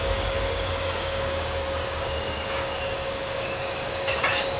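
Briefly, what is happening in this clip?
WDP4D diesel locomotive running close by: its EMD two-stroke V16 engine gives a steady low rumble with a steady hum, and faint high whines slowly fall in pitch.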